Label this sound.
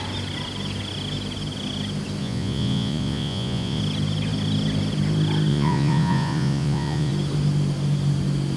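insects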